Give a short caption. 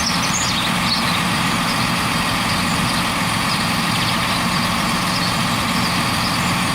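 A tipper truck's engine idling steadily, a low even hum, with a few faint bird chirps over it.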